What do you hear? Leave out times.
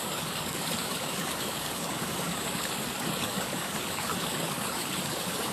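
Shallow, partly frozen mountain river running over rocks beneath shelves of ice: a steady rush of flowing water.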